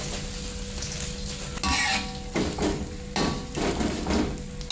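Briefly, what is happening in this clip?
Small steamed fish frying in oil in a metal wok over a low flame, with a steady sizzle.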